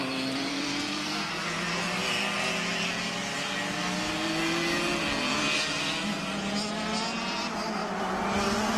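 Racing go-kart engines at high revs as the karts run nose to tail, their pitch climbing steadily for about five seconds under acceleration, then dropping as they back off for a corner.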